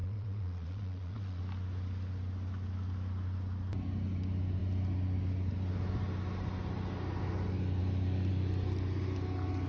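Steady low hum of a running engine, with a second, higher steady tone joining about four seconds in.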